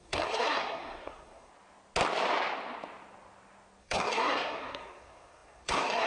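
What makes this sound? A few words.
pistol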